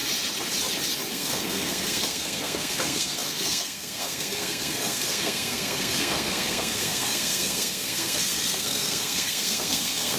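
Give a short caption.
Steam-hauled train running, heard from the carriage window: a steady rumble and hiss with the clickety-clack of wheels over the rail joints.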